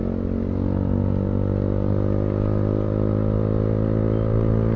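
Yamaha R15M's single-cylinder engine running at steady cruising revs through an aftermarket Akrapovic exhaust, heard from the rider's seat.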